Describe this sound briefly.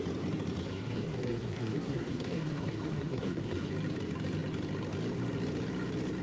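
A petrol engine converted to run as a diesel, with its compression raised and a diesel injection pump fitted, running steadily on diesel fuel.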